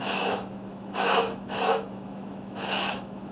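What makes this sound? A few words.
airbrush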